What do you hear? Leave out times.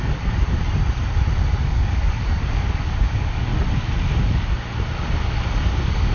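Steady low rumble of wind and road noise on a moving microphone, buffeting constantly.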